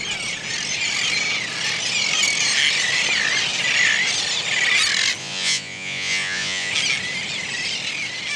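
A colony of royal terns calling: many overlapping harsh calls at once, thinning out near the end.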